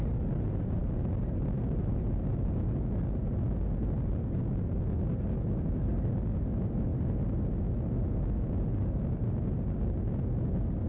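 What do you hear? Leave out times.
Airbus A321 airliner on its takeoff run at full thrust, heard from inside the cabin: a loud, steady, deep rumble of the jet engines and the rolling aircraft as it accelerates down the runway.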